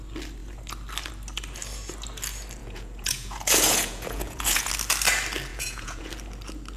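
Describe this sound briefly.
Close-miked eating of crisp fried Indian street snacks.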